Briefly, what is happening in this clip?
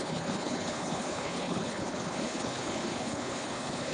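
Suction-feed compressed-air spray gun spraying paint: a steady hiss of air and atomised paint, with a motor running steadily underneath.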